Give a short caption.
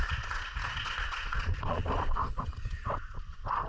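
Water splashing and lapping around swimmers at the surface, close to a camera at water level.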